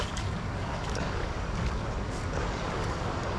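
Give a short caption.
Wind buffeting the microphone and small waves lapping against a kayak hull.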